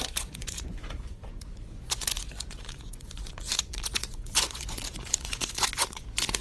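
Wrapper of a Select football card pack being torn open and crinkled in the hands, an irregular run of crackles.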